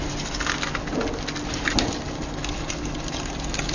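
Salt shaker shaken over sliced eggplant rounds: faint rattling and light pattering of salt grains, with a soft knock at the start.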